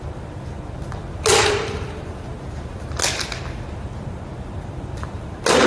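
Sharp knocks echoing in a gym hall as a bat strikes a tossed plastic water bottle. There are four in all: a loud one about one and a half seconds in, a softer one a little later, and a close pair near the end.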